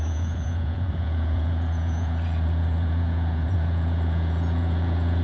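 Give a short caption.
John Deere 6170M tractor's six-cylinder diesel engine running loud and steady under load as it tows a levelling scraper through soil.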